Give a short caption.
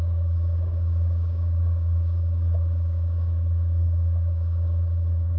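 Motorboat engine running at a steady cruising speed: a loud, unchanging low drone. The wake's water hiss sits faintly underneath.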